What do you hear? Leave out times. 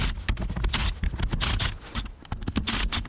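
Ratchet wrench on a long extension clicking in quick irregular runs as the 12 mm perimeter bolts of a Honda Prelude manual transmission case are backed out.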